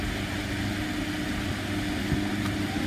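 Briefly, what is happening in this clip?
A steady low machine hum with no change in pitch, and a few faint knocks.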